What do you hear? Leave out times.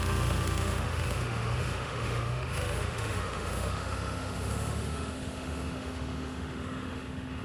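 Diesel engines of a Swaraj 742 XT tractor and a JCB 3DX backhoe loader running steadily.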